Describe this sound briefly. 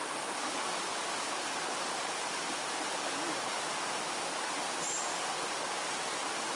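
Shallow stream water running and splashing over stones and around bare feet, a steady rush heard close to the surface.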